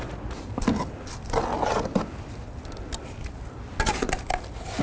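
Hot-lime mortar being mixed in a galvanised metal bucket with a wooden pole and a steel trowel: a single knock about a second in, a short scrape, then a quick run of clicks and scrapes of metal on the bucket near the end.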